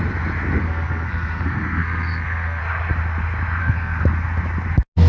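Distant farm tractor pulling an anhydrous ammonia applicator across a field: a low, steady drone with a couple of faint high chirps over it. Near the end it cuts to the much louder, steady engine drone heard inside a tractor cab.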